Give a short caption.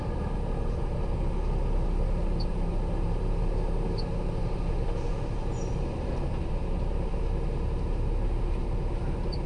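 Truck engine running steadily, heard from inside the cab while the truck maneuvers slowly.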